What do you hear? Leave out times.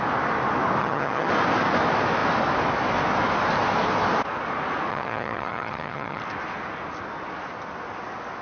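Road traffic on a multi-lane road: cars passing.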